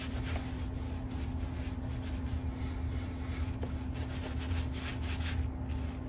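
Shaving brush swirling lather over week-old stubble: faint, quick scratchy rubbing strokes, over a steady low hum.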